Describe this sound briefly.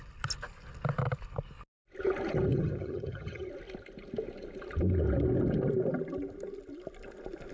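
Water sloshing and gurgling with irregular splashes and knocks.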